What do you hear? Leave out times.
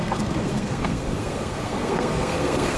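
Motorized rail handcars running along narrow-gauge track one after another, their small engines humming steadily as they pass.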